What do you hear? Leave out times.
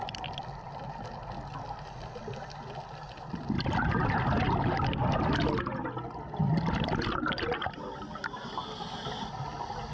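Scuba regulator breathing underwater.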